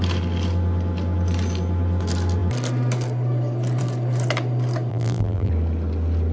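Ice cubes clinking and rattling in a stainless-steel ice scoop and tumbling into plastic cups, in quick irregular clicks. Near the end, espresso is poured from a small metal pitcher over ice.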